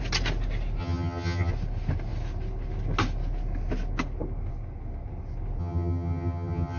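Car driving, heard from inside the cabin: a steady low rumble of engine and road noise, with light rattling clicks through the first half and one sharp click about three seconds in.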